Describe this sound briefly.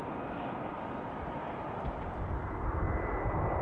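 Airbus A320-family twin-jet airliners on final approach.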